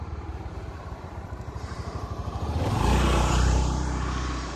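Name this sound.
vehicle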